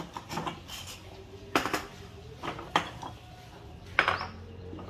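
Ceramic bowls and plates clinking and knocking against each other and the table as they are handled and set down. The sharp clinks come irregularly, and the loudest is about four seconds in.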